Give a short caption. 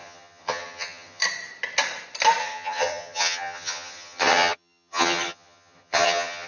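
Metal parts of an old fan heater being taken apart and handled on a wooden workbench: a string of short clinks, knocks and scrapes, with brief pauses between them.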